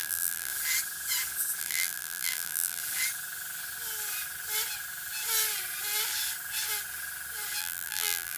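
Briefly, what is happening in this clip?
Airbrush hissing as it sprays paint.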